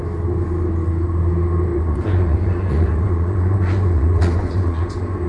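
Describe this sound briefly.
Passenger lift car travelling upward: a steady low hum and rumble of the moving car, with a few faint clicks along the way.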